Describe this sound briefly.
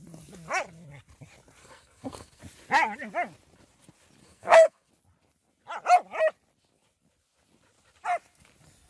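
A dog barking during play in the snow: about ten short barks in clusters of one to three.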